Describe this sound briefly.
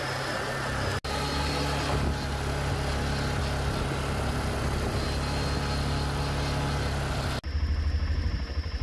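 All-terrain vehicle (four-wheeler) engine running steadily under way on a dirt road.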